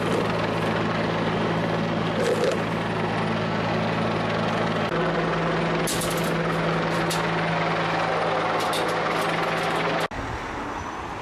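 A vehicle engine idling: a steady low hum under a rushing noise, with a few short clicks and knocks in the middle. The sound drops abruptly to a quieter, rougher rumble near the end.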